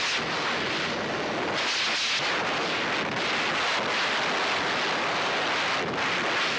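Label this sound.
motorcycle engine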